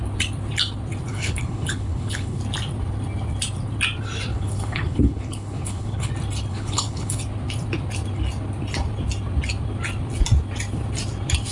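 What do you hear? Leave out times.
Eating by hand.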